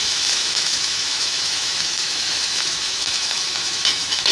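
Chopped onion and green chillies sizzling in hot oil in a wok: a steady hiss, with a few sharp clicks in the second half, the loudest near the end.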